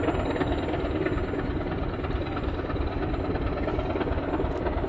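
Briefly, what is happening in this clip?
Dg class English Electric diesel-electric locomotive passing close by while hauling a train, its diesel engine running loud and steady with a fast, rough pulsing beat.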